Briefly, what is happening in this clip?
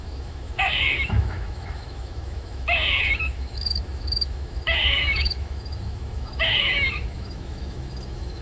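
Eastern gray squirrel crying: a few short sharp ticks early.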